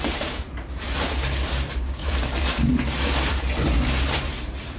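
Aluminium foil crinkling and rustling in irregular swells as a wrapped toasted sandwich is pulled open by hand.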